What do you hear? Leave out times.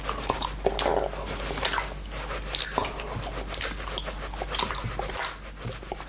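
Close-up wet tongue licking and mouth sounds on a clear glass plate, with many small sharp crackles from Frizzy Pazzy popping candy, and a coloured pencil scratching on paper.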